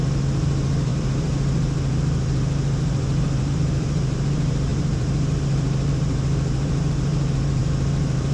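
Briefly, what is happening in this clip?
Helicopter in flight, heard from on board: a steady, loud drone of engine and rotor with a strong low hum.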